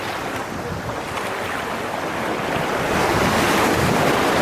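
Sea waves washing onto a beach, swelling to a louder surge of surf about three seconds in, with wind rumbling on the microphone.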